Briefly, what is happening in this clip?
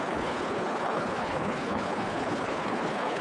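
A steady, even rushing noise with no distinct events and no voices.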